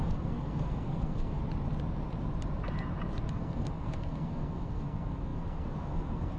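Steady low road rumble inside a moving SUV's cabin as it drives along.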